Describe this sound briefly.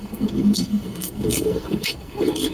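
Eating sounds: chopsticks clicking against a ceramic rice bowl and clay pot, with soft chewing. There are about eight sharp, irregular clicks.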